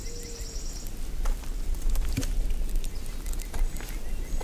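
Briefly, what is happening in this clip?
A campfire of sticks crackling with scattered sharp pops, over low wind rumble on the microphone.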